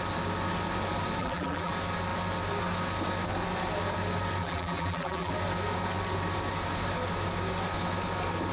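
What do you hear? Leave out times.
Steady machine hum with several held tones, over water running from a tap into a plastic bucket.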